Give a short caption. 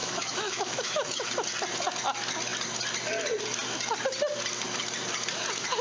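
Motorised treadmill running, a steady whir and hiss over a low hum, with a dog trotting on its belt. Short, high sliding sounds come and go over it throughout.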